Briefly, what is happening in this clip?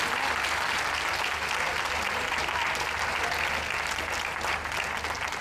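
Audience applauding.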